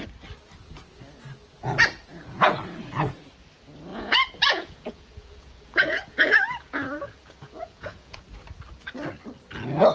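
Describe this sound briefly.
A tan puppy and a small white-and-brown dog play-fighting, with a string of short, high-pitched barks and yips coming in irregular clusters.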